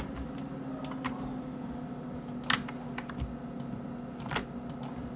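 Scattered clicks of a computer keyboard and mouse, about ten in all, with two louder ones about two and a half and four and a half seconds in. A low steady hum runs underneath.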